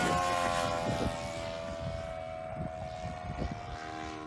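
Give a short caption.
Sportster 60 RC model airplane's engine and propeller buzzing steadily in flight.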